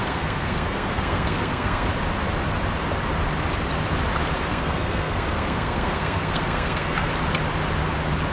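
Steady outdoor rumble of wind on the microphone and moving water in a dam's tailwater. A low steady hum joins about three and a half seconds in, and there are a few faint clicks.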